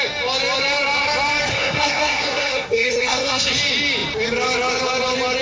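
A man's raised, high-pitched voice speaking into a microphone, going almost without pause.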